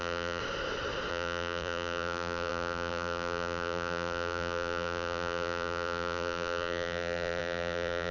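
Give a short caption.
Handheld hot-air blower running steadily, heating carbon-fiber vinyl film to make it pliable as it is pressed into a roof groove. It makes a loud, continuous rushing whir, and its tone shifts a few times.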